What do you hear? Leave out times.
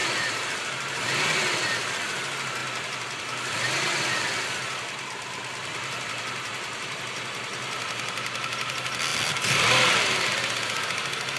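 Buick 3.3-litre (204 cu in) V6 engine revved by hand at the throttle in a series of short blips, each climbing and falling back to idle.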